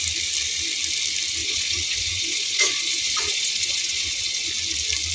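Onion-tomato masala frying in oil in a steel kadhai, a steady hiss of sizzling, with a couple of light clicks from the steel ladle about two and a half seconds in.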